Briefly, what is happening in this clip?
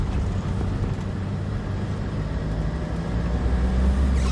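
Car driving slowly on asphalt.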